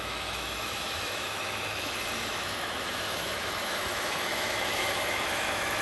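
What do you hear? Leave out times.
New Holland T8 tractor's six-cylinder diesel engine running steadily under load while pulling a ripper bedder through the field, growing gradually louder as it comes closer.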